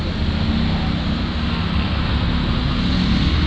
椰油村, Koto island - Small tribes
Small tribes, Traffic Sound, Yang calls